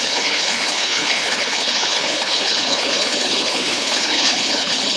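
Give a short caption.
A fast empty coal train passing close by, its empty coal cars' steel wheels running on the rails in a steady, loud rush with a clickety-clack.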